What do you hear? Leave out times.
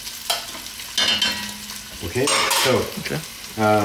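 Bacon pieces frying and sizzling in a Staub enamelled cast-iron cocotte. A metal spoon scrapes and clinks against the pot in several bouts of stirring.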